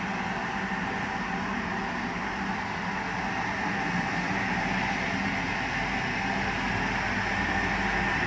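Steady hum and whir of running factory machinery, with a constant low tone and a thin high whine; the low rumble grows a little louder in the second half.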